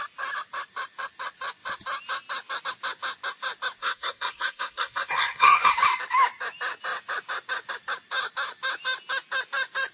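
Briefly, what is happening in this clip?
Junglefowl lure recording.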